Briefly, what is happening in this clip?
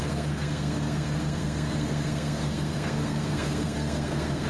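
Steady engine drone and wind rush from the roof of a moving vehicle.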